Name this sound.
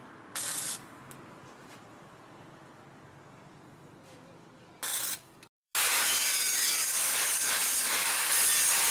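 angle grinder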